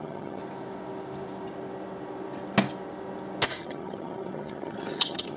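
Spring-loaded desoldering pump (solder sucker) firing at a circuit board's solder joints: two sharp snaps about a second apart, about two and a half seconds in, then a few lighter ticks near the end. Under it runs a steady faint electrical hum.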